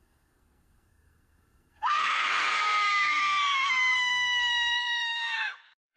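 A long, high-pitched human scream starting about two seconds in, held for nearly four seconds and sliding slightly down in pitch before it cuts off.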